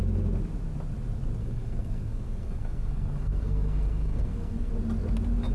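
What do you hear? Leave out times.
Car engine and road rumble heard from inside a moving vehicle, the engine's pitch rising and falling as it speeds up and slows.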